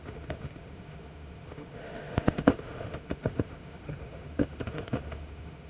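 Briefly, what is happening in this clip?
Pen on paper while drawing.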